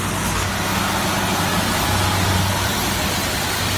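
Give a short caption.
Massey Ferguson 6290 tractor's diesel engine running steadily as it pulls a Krone Comprima CF 155 XC baler-wrapper past.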